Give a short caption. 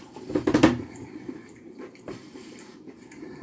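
Close-up chewing of a mouthful of crispy fried chicken sandwich.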